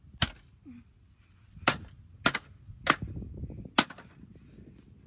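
A hammer striking the sheet-metal case of an old desktop computer: about six sharp metallic blows, irregularly spaced half a second to a second and a half apart, over wind rumble on the microphone.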